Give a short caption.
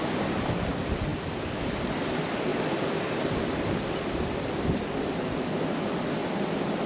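Wind buffeting an outdoor microphone, a gusty rushing noise that swells and drops.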